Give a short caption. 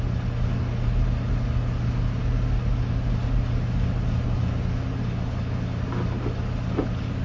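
Steady low hum of shop background noise, with a few sharp clicks of small metal parts being handled: one.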